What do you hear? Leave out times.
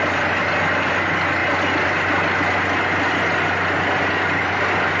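Truck-mounted borewell drilling rig running steadily and loudly under load while drilling. Its engine and air compressor drive the drill, and muddy water and rock cuttings are blown up out of the borehole.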